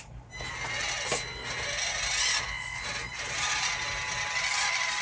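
1/24-scale RC crawler's small electric motor and gear drivetrain whining steadily as it climbs a steep incline, with a few clicks near the start.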